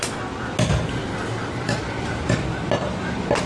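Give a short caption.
Large curved butcher's knife chopping goat meat on a wooden log chopping block: about ten sharp knocks of the blade striking through into the wood, at uneven intervals.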